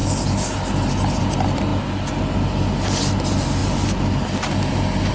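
Light paper and cardboard handling: a printed slip being lifted and shifted in a small watch box, with a few short rustles, the clearest about two and a half seconds in. A steady low hum runs underneath.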